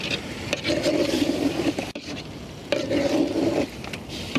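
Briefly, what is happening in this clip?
A metal spoon stirs chicken and tomato pieces in a large aluminium pot, scraping against the pot's sides and bottom in a series of separate strokes.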